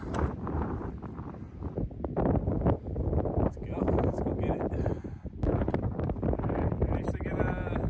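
Gusty wind buffeting the microphone on an exposed mountain summit, loud and uneven, with a brief higher pitched sound about seven and a half seconds in.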